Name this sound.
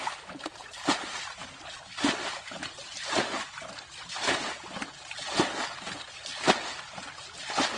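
water splash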